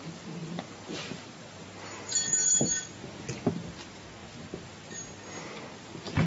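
Puppies scuffling at play, with a few soft thumps and a small bell jingling briefly about two seconds in.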